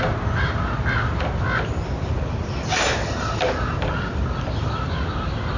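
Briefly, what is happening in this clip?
Wire dog crate door rattling and its metal latch clicking as it is closed.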